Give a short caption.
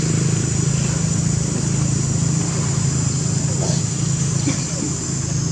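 Outdoor ambience: a steady high insect-like drone throughout.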